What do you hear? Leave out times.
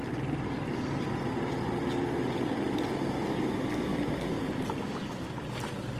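Street background.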